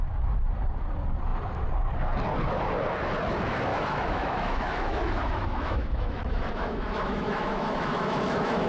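EA-18G Growler's twin General Electric F414 turbofans as the jet flies past overhead. Its engine noise comes in strongly about two seconds in and keeps building louder toward the end as the jet draws near.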